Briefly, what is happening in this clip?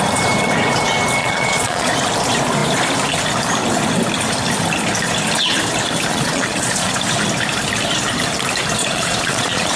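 Backyard bird watering station trickling water steadily.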